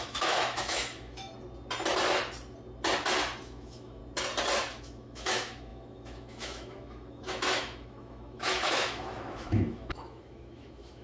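Metal cutlery and dishes clattering in a run of sharp clinks, a dozen or so spread irregularly about a second apart, as silverware is handled at a kitchen drawer with a wooden utensil organizer.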